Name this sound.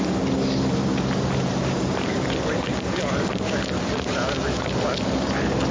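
vehicle engine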